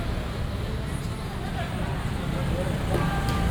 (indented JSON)
{
  "title": "Datong St., Shalu Dist., Taichung City - A variety of vendors",
  "date": "2017-01-19 10:12:00",
  "description": "Traditional markets, Very noisy market, Street vendors selling voice, A lot of motorcycle sounds",
  "latitude": "24.24",
  "longitude": "120.56",
  "altitude": "16",
  "timezone": "GMT+1"
}